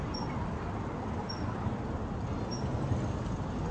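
Steady rushing noise of riding a bicycle along a city sidewalk, with wind and rolling noise on the microphone and street traffic beneath it. A faint high tick repeats about once a second.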